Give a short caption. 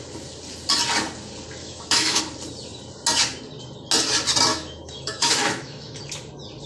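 Metal spatula clanking and scraping against a wok while stirring chicken, in an irregular run of strikes.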